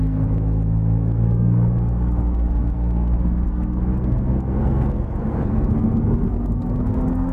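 Maserati MC20 Cielo's twin-turbo V6 running steadily under light throttle, heard from inside the open cabin. Its pitch begins to rise in the last few seconds as the car accelerates.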